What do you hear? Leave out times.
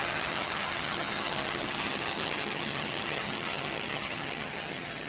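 Small garden waterfall splashing into a pond: a steady rush of falling water.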